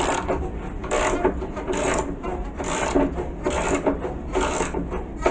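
A wrench turning the tensioner bolt of an air handling unit's fan motor, in strokes about once a second, to slide the motor on its base and change the drive-belt tension.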